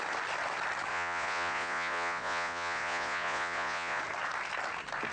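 Studio audience applauding: dense, steady clapping that fades away near the end.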